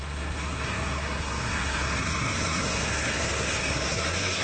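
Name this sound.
car engine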